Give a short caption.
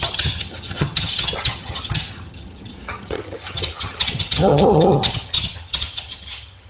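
Welsh corgi eating dry kibble.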